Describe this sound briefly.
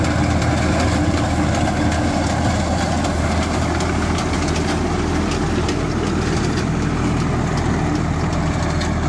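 Tractor diesel engine running steadily, driving a front-mounted reaper binder as it cuts wheat.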